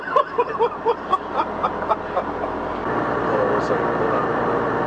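A person laughing in quick pulses, about four a second, fading out over two and a half seconds. About three seconds in, steady road and engine noise from inside a moving vehicle takes over.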